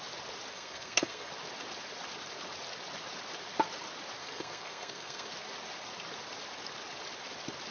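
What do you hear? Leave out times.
An axe splitting firewood logs on a chopping block: about nine sharp wooden knocks at irregular intervals.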